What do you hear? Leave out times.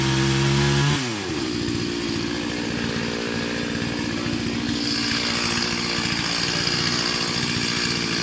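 Two-stroke chainsaw running.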